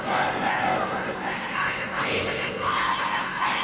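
Basketball bouncing on a gym's hardwood floor as a player dribbles it up the court, with spectators talking nearby in the echoing gymnasium.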